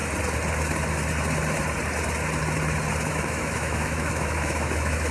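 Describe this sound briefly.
A steady low mechanical hum, like a motor or engine running, over a constant hiss.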